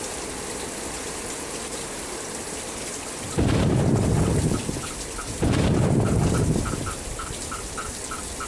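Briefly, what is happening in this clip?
Heavy rain falling steadily onto a steel framework and overgrown ground, a constant hiss.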